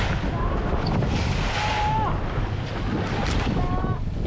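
Wind buffeting the microphone aboard a fishing boat at sea, over a steady rush of waves, with a few brief faint whistle-like tones.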